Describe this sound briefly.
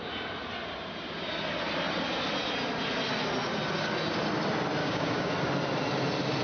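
Boeing 767-332ER twin-engine jetliner passing overhead.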